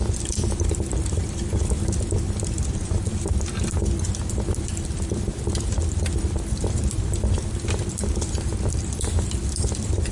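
Wood fire burning in an open fireplace: a steady low rumble of flame with irregular sharp crackles and pops from the burning logs, roughly one a second.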